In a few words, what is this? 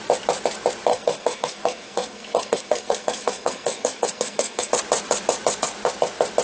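stencil brush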